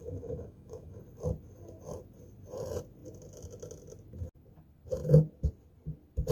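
Kitchen knife sawing through the rind of a raw pumpkin around its stem: irregular crunching and scraping strokes, with a couple of louder knocks in the last two seconds.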